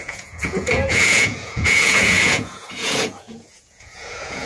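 Rubbing and scraping noise right against the microphone, fur brushing over the phone, in uneven bursts with the loudest about one and a half seconds in.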